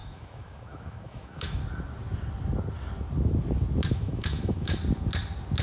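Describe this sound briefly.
A 2.5 lb hammer striking a metal stake driver, driving a wolf fang earth anchor into the ground with sharp, even blows.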